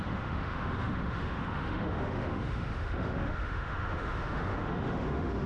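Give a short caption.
Steady rush of wind on the microphone with road and motor noise from a Dualtron X2 Up electric scooter being ridden.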